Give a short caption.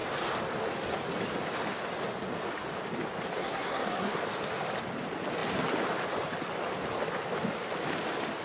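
Spouter geyser boiling and splashing without pause, a dense seething rush of water and steam that surges and eases.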